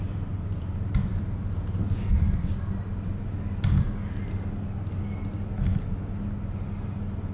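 Computer keyboard and mouse clicks, a handful of separate clicks a second or two apart, over a faint steady low hum.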